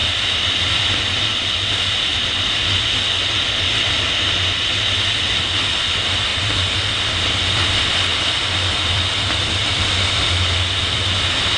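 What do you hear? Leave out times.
Steady wind rush of airflow over a camera mounted on the tail of a PIK-20 sailplane in gliding flight, a constant high hiss over a low rumble.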